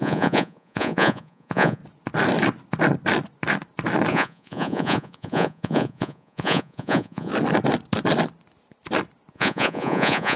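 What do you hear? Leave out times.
Pen writing on paper.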